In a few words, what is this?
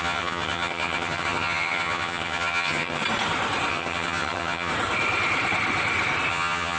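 hammer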